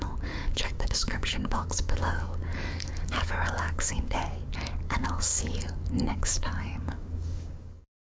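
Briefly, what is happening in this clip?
A woman whispering close to the microphone.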